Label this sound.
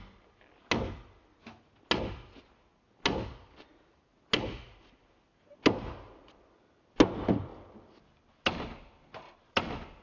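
hammer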